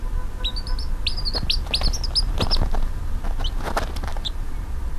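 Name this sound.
chick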